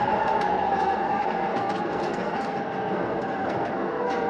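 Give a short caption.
Keihin-Tōhoku line electric commuter train running and slowing, its motor whine falling slowly in pitch over steady rolling noise.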